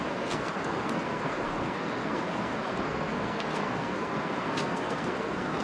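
Steady hiss of water outdoors, with a few faint, sharp clicks scattered through it.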